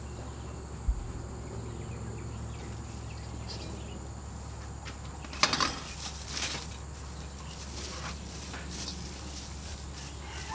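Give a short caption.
A rooster crowing.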